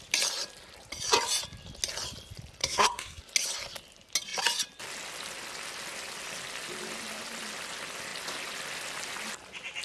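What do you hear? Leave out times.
Ridge gourd pieces frying in a metal kadai with a steady sizzle, while a spatula stirs them, scraping and knocking sharply against the pan many times.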